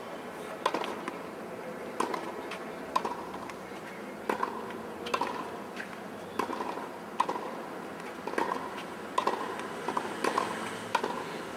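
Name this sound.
tennis racket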